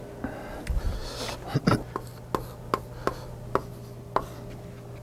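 Chalk writing on a blackboard: a dozen or so sharp, irregular taps of the chalk stick hitting the board, with some faint scraping between strokes.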